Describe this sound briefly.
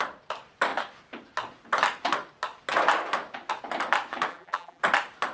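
Table tennis multi-ball drill.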